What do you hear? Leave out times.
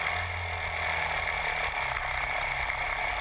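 Yamaha YZ250F dirt bike's 250cc four-stroke single-cylinder engine running under way, its pitch stepping up and down with throttle and gear changes.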